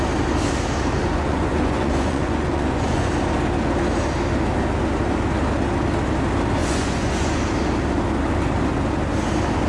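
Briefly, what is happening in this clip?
Class 37 diesel locomotive's English Electric V12 engine idling steadily.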